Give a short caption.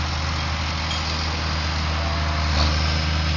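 John Deere diesel tractor engines running steadily.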